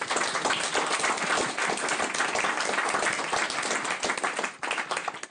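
Audience applauding: many people clapping steadily, thinning out near the end.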